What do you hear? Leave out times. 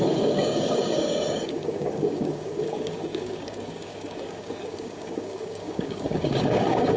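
Scuba diver breathing through a regulator underwater.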